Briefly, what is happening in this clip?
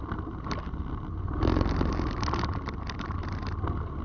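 Off-road vehicle's engine running steadily while driving a rutted dirt trail, with scattered knocks and rattles from the bumps and a few louder swells.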